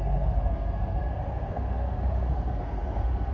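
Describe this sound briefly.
Dark ambient drone: a steady, heavy low rumble with faint held tones above it, much like a train rolling past.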